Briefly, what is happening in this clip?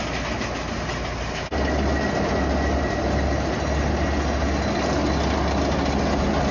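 BOMAG single-drum roller compactor's diesel engine running steadily.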